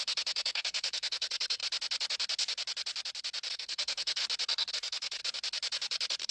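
Handheld spirit box sweeping through radio stations: choppy static, stuttering at about a dozen pulses a second.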